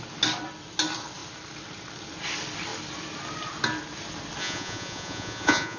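A metal spatula stirs and scrapes leafy greens in a sizzling wok. Its blade strikes the pan with several sharp metallic clinks.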